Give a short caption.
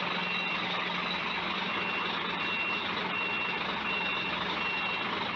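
Heavy diesel truck engine running steadily.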